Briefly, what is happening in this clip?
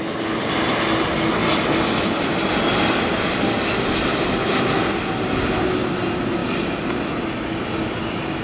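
GE90 jet engines of a Boeing 777-200LR landing and rolling out: a steady jet engine drone with a constant hum and a high whine.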